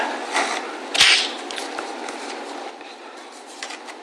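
A single sharp plastic snap about a second in, as the Kydex cheek rest is pressed onto the rubber-overmolded rifle stock, followed by a few faint handling clicks.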